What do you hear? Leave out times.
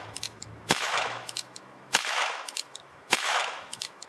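Percussion caps snapped one after another on the nipples of an unloaded 1863 Remington New Model Army cap-and-ball revolver.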